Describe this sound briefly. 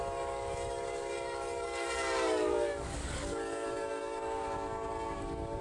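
Amtrak P40DC diesel locomotive's horn sounding one long blast over the rumble of the approaching train.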